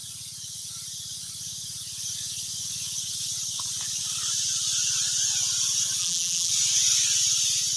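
Pesticide spray hissing steadily from the hand-held nozzles of a motor-driven two-outlet pump sprayer, growing slightly louder, with the low hum of the pump engine underneath.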